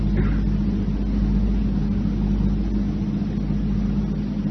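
Steady low electrical hum with a faint hiss: the background noise of an old recording.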